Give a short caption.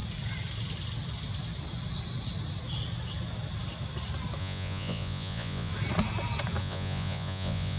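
Steady, high-pitched drone of insects, one unbroken tone.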